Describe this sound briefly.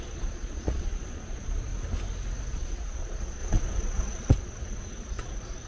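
An insect keeps up a steady, high-pitched trill over quiet woodland ambience.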